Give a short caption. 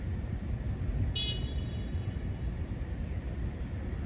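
Steady low rumble of vehicles idling and passing.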